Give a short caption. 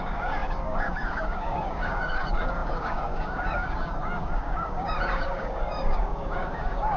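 A huge flock of snow geese calling in flight, hundreds of overlapping calls blending into one continuous din, over a low rumble of wind on the microphone.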